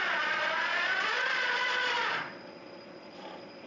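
Drivetrain of a 1/14 scale RC 6x6 dump truck whirring as its wheels spin in the air with the differentials locked, so all wheels turn together. The whine wavers up and down in pitch and stops about two and a half seconds in.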